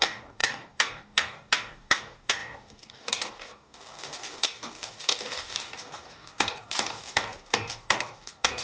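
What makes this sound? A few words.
hammer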